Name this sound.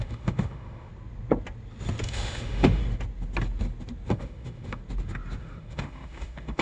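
power drill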